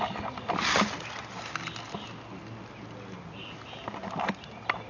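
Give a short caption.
Handling noise from a rusty steel radiator shell and grille being turned over: scattered light clicks and taps.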